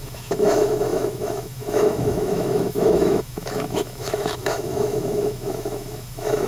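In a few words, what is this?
fingernails on cup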